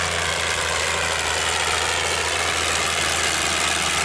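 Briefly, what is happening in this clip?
Antique farm tractor engine running at a steady speed, a deep even drone that holds one pitch throughout.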